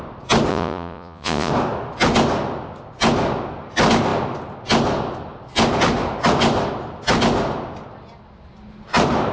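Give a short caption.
Gunshots echoing in an indoor shooting range.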